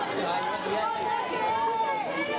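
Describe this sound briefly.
Crowd of spectators chattering and calling out, many voices overlapping at a steady level.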